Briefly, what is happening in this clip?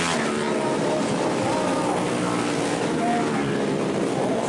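150cc four-stroke underbone racing motorcycles passing at high revs. The engine pitch sweeps up and down as the bikes go by.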